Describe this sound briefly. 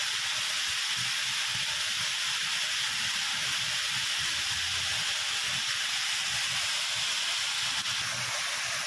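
Sliced bitter gourd and onions sizzling steadily as they stir-fry in a wok, with a few light scrapes and knocks of the spatula against the pan.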